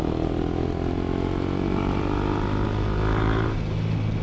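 Yamaha MT-15's single-cylinder engine accelerating in fifth gear, its note rising steadily for nearly four seconds and then dropping away just before the end, over a steady low rumble.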